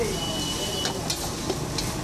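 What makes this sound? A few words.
wok stir-frying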